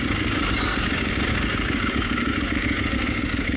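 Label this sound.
motorcycle engine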